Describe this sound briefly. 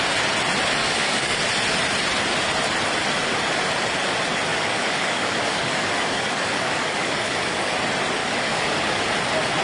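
Heavy cyclone rain pouring down in a dense, steady hiss onto a wet road and trees.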